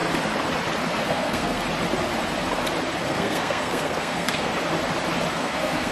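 Steady rushing of flowing stream water, even and unbroken, with a few faint sharp clicks.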